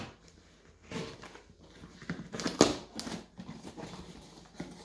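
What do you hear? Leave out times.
A sharp knife cutting along the bonded seams of a Mitre Delta pro match football's outer casing, in many short, irregular strokes.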